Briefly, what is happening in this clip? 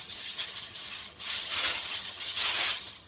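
Baking-soda pretzel brine boiling hard in a pot around a pretzel.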